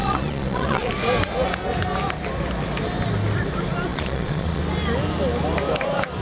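Basketball game sounds: sneakers squeaking on the court and players' voices. About five and a half seconds in comes a quick series of sharp ball bounces, all over a low steady hum.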